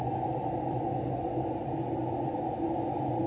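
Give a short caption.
Dubai Metro train running at speed through a tunnel, heard from inside the car.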